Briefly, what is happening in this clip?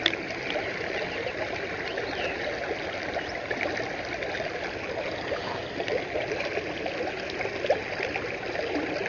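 River water running over a low rock weir, a steady rushing.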